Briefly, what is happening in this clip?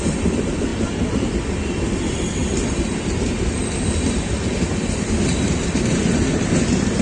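LHB passenger coaches of an Indian Railways express rolling past: a steady rumble of steel wheels on the rails with clickety-clack from the rail joints.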